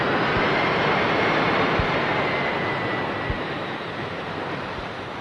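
Boeing 727's jet engines running at taxi, a steady rushing noise with a faint high whine that fades gradually.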